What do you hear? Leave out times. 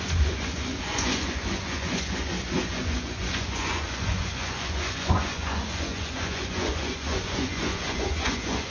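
A cloth wiping marker writing off a whiteboard: faint, steady rubbing with a few light knocks.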